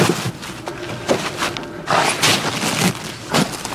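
Mesh-netted napa cabbages being handled: irregular rustling of the plastic netting and leaves with dull thuds as heads are gripped, lifted and set down on a stack.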